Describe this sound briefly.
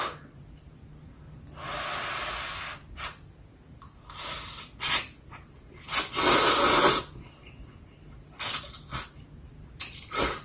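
Breathy mouth and nose sounds from a woman eating very spicy instant noodles.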